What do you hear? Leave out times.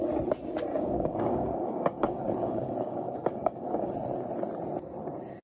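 Skateboard wheels rolling on a concrete sidewalk, a steady rolling rumble with a few sharp clicks.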